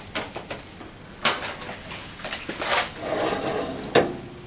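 Oven accessories such as a rotisserie kit and grill rack being handled and set down: a handful of sharp clicks and knocks, with a soft scraping between them.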